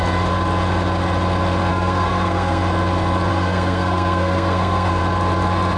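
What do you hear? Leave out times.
Oliver 77 tractor's six-cylinder engine running at a steady, even speed under the load of pulling a plow.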